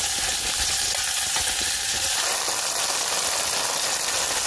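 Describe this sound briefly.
Small gas-cartridge camping stove burner hissing loudly as it is lit with a match.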